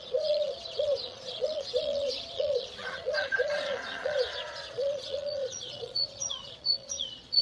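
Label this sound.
crickets, birds, stream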